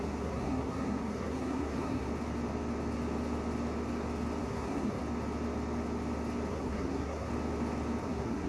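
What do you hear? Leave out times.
A steady machine hum with several held tones over an even hiss, not changing at all.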